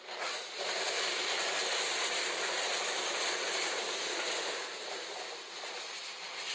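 JR West 227 series three-car electric train passing close by while climbing a grade. A loud steady rush of wheel and running noise swells up about half a second in.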